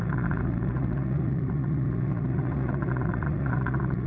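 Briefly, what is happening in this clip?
Robinson R44 helicopter heard from inside the cabin: the piston engine and rotors make a steady, loud drone over a strong, even low hum.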